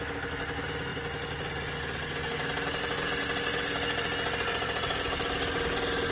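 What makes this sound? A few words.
motorcycle engine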